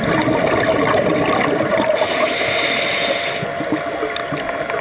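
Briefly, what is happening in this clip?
Scuba diver breathing through a regulator underwater.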